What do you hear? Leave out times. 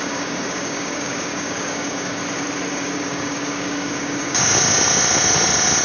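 Granite cutting machine running, its water-cooled saw cutting a granite slab under water spray with a steady mechanical noise.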